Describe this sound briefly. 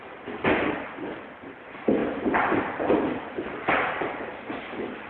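Gloved punches and kicks landing during kickboxing sparring: about five sharp thuds and slaps at irregular intervals.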